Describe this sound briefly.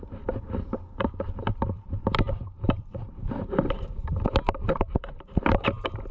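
Climbing hardware (carabiners and cams on a harness rack) clinking and knocking irregularly. Hands and shoes scrape and scuff on the rock, over a steady low rumble.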